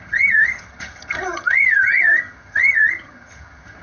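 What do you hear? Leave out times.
A hand-held Javan myna giving clear, loud whistled notes that rise and fall. They come in quick runs of two or three, some overlapping, again and again.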